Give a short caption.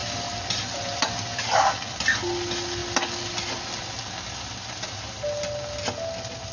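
Okra and potato pieces sizzling in a steel kadhai as a metal spatula stirs them.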